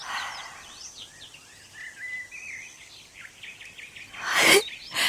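Small birds chirping softly in the background, with a few short hissing bursts, the loudest about four and a half seconds in.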